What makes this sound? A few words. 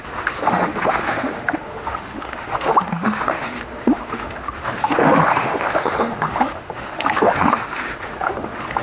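kayak paddle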